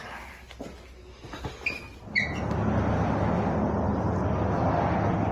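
A few light knocks and clicks, then a sharp clack with a brief ring about two seconds in. After it a steady, much louder rumble of outdoor vehicle noise with a low hum starts and carries on.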